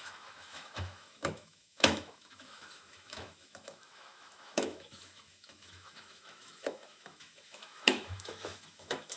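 Hands pressing a front-loading washing machine's rubber door seal onto the lip of the front panel: scattered soft rubbing with a handful of short knocks against the machine's casing, the sharpest about two seconds in.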